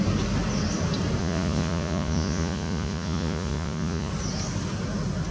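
Steady outdoor background rumble with a short, high, dipping chirp that repeats every couple of seconds.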